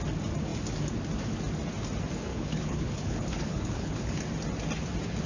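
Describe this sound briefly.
Rain falling steadily, an even hiss sprinkled with small ticks of single drops.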